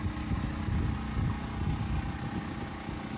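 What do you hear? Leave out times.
A small engine running steadily at a constant speed, with a gusty low rumble of wind on the microphone.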